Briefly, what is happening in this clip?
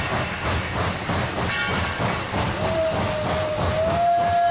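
Narrow-gauge steam locomotive working hard as it pulls away, with rapid, even exhaust chuffs.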